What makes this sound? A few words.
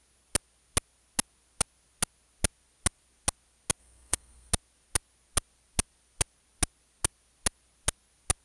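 ticking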